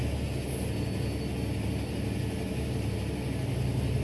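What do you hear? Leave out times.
Kenworth T800 diesel truck engine running steadily while its hydraulic tilt bed raises to drop a lumber load.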